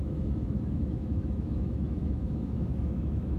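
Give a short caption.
Airbus A320 cabin noise in the climb after takeoff: a steady, deep rumble of the engines and rushing air, heard inside the cabin at a window seat.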